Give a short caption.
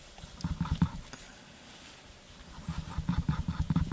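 Car wax being buffed onto the data side of a DVD with a folded paper-towel pad, in quick circular strokes that thud softly through the disc on the surface beneath. The rubbing comes in three quick spells.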